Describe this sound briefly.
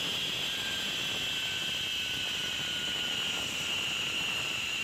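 Zip-line trolley pulleys running along a steel cable: a loud, steady whir with a high whine that rises in pitch and later falls.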